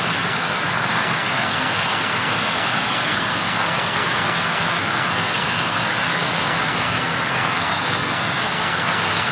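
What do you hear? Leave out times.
Steady outdoor ambience by a small stream.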